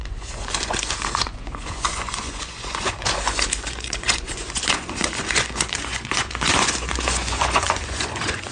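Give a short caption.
Plastic courier mailer bag crinkling and rustling as it is handled, pulled open and torn, with many sharp crackles.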